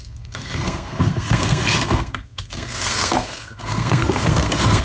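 A shopping bag rustling as it is handled and moved aside, with a few light knocks.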